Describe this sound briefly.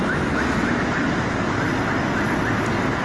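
Pedestrian crossing signal chirping in a rapid, even series of short identical beeps while the walk light is green, over steady street traffic noise.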